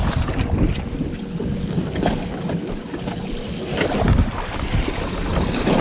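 Wind buffeting the microphone over water lapping at a small boat, with a couple of sharp knocks and, about five and a half seconds in, a splash of a hooked fish thrashing in a hoop net.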